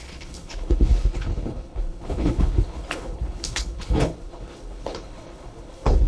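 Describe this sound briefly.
Unboxing a sealed trading-card hobby box by hand: plastic shrink wrap crinkling and tearing, the cardboard box being opened and the foil card packs handled and stacked, as irregular rustles with many small clicks and knocks.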